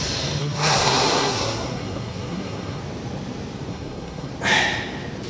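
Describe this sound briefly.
A weightlifter breathing hard through a set of barbell curls.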